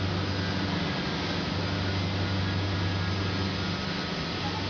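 Steel melting furnace running while molten steel is poured: a steady low electrical hum with an even hiss over it.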